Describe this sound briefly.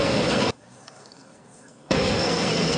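Pilatus PC-6 Porter's turboprop engine and propeller running, a steady noise with a high whine over it. It comes in three short stretches that start and stop abruptly, with much quieter outdoor sound between them.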